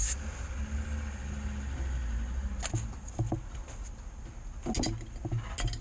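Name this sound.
spray can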